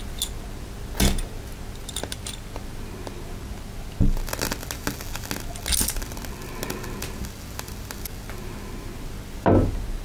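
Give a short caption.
A brass trench lighter handled and lit: scattered small metal clicks and taps as its lid is opened and its flint wheel struck.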